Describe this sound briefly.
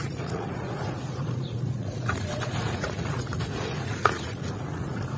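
Lumps of dry, gritty red dirt crumbled by hand, the crumbs pattering and splashing into a basin of water in irregular bursts, over a faint steady low hum.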